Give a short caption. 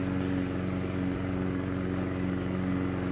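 Webb petrol walk-behind lawnmower running steadily while cutting long grass, its engine note holding an even pitch throughout.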